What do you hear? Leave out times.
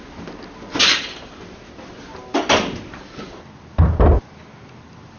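Door sounds.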